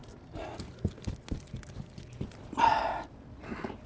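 A man's breathy sigh about three seconds in, amid light knocks and scrapes from handling an open metal can of liquid roof sealant, with a sharp click near the end.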